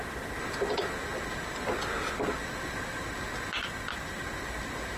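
A few short, sparse metal clicks and clinks as locking pliers are worked and clamped onto a #40 roller chain on an engine sprocket, the loudest click a little before four seconds in.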